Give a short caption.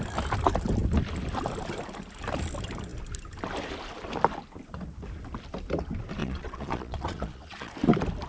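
Wind buffeting the camera microphone and small waves slapping the hull of a drifting jet ski, as an uneven rumble that swells and eases with a few short knocks.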